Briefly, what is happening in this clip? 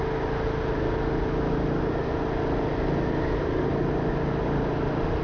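Motor vehicle engine running at a steady speed, with a constant hum and heavy road and wind rumble.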